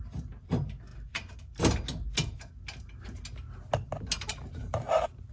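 Hand ratchet clicking in quick, uneven runs as the steering column's mounting bolts are run in, with a few louder knocks of the tool and metal.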